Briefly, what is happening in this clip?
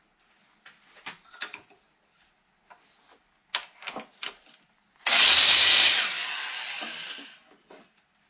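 Scattered knocks and clicks as the grinder and stone are handled on the pilot shaft.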